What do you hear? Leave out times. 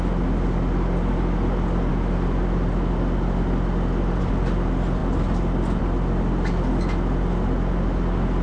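Engine of a piece of farm machinery running steadily at constant speed.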